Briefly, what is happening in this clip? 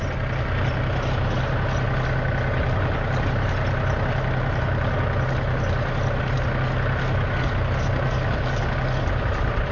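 John Deere 2038R compact tractor driving, its diesel engine running steadily, with homemade tire chains rattling and clinking against the driveway as the wheel turns.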